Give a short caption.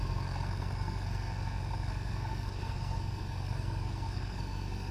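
JCB backhoe loader's diesel engine running steadily at low revs.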